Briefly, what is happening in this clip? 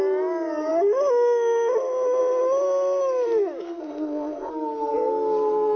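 Wolves howling in chorus.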